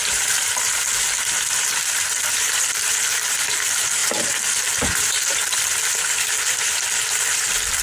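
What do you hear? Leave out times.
Meat frying in hot oil in a stainless-steel pressure-cooker pot: a steady sizzle, broken by a few sharp knocks and thumps as a wooden spoon and more ingredients go into the pot.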